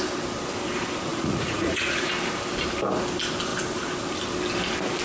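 Wet mouth sounds of eating crispy fried buffalo chicken wings: soft chewing, lip smacks and a few short sharp clicks scattered through, over a faint steady hum.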